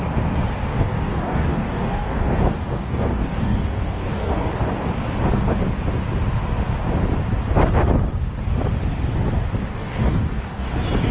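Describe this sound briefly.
City traffic heard from a moving bicycle.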